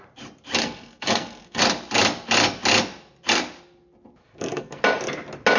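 Hand ratchet wrench clicking in quick strokes, about two a second, with sharper clicks near the end, as the lower mounting bolt of a Bilstein 5100 rear shock is run down snug, not yet torqued.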